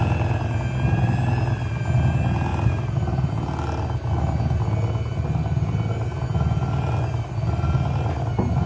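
Electric hand mixer running steadily, its beaters working through thick cookie dough, a continuous motor whir whose pitch wavers slightly as the load shifts.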